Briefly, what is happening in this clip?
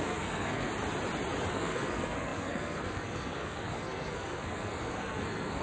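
White-water rapids of a fast-flowing river rushing over rocks.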